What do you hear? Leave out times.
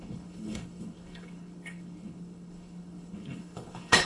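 Scattered light clinks and knocks of bowls and utensils being handled on a counter.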